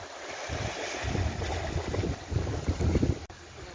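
Wind buffeting the microphone in irregular gusts that pick up about a second in, over the steady wash of small sea waves on a pebble and rock shore.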